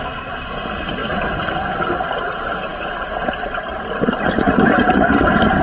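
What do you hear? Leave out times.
Scuba divers breathing through their regulators underwater.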